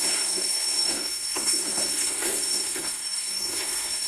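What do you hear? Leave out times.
Metal spatula scraping and knocking against an aluminium karahi as thick, grainy semolina halwa is stirred and turned, in many short irregular strokes over a steady hiss.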